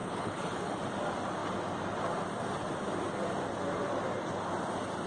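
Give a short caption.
Air-resistance rowing machine's fan flywheel whooshing steadily under continuous rowing strokes.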